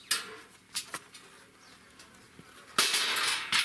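Heavy steel plates of a slot-together fire basket clanking against each other as they are fitted: a few light knocks in the first second or so, then a louder scraping clank about three seconds in and another knock just after.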